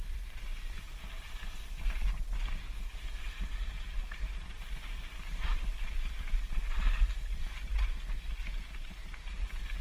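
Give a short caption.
Wind buffeting the camera microphone as a mountain bike rides a gravel singletrack, with the tyres crunching over the gravel and short clicks and rattles from the bike over bumps.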